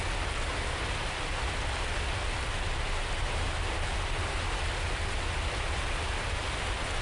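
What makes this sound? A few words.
noise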